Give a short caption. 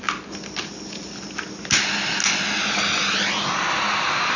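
Small handheld butane torch: a series of sharp igniter clicks, two loud ones close together.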